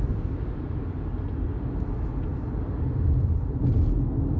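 Steady low rumble of a moving car heard from inside the cabin, engine and road noise, growing a little louder about three seconds in.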